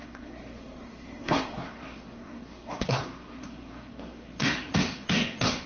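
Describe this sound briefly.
A large mass of soft dough slapped and thumped against a stone worktop as it is folded and worked by hand. There are two single slaps.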